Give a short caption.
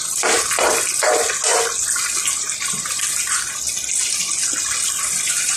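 Cabbage, potato and chicken stew simmering in a frying pan with a steady hiss.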